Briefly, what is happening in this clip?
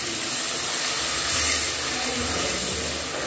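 Blended tomatoes sizzling and hissing steadily in hot oil in a cooking pot as they are stirred with a wooden spoon.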